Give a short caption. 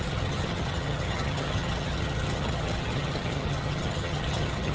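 Heavy-haulage prime mover's diesel engine running steadily at low revs as the truck creeps forward towing its low-loader trailer.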